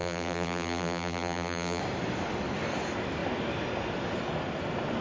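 Airport baggage carousel running: a steady rattle of its moving slat conveyor, with high-pitched metal squeals that fade out about two and a half seconds in.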